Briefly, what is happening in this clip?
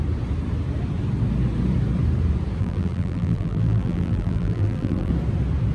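Steady low rumble of city street traffic.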